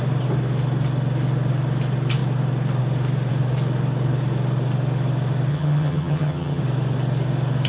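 A steady low hum, with a few faint crisp clicks as raw guava is chewed.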